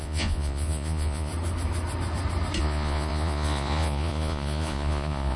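A vehicle engine running close by makes a steady low rumble that sets in about half a second in and grows louder. Beneath it a horsehair brush buffs a leather shoe, with two sharp clicks, one near the start and one about three seconds in.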